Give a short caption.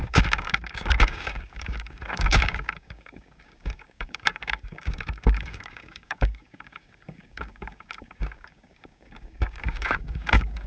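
Muffled underwater knocks and clicks against a GoPro's waterproof housing on a chum pot.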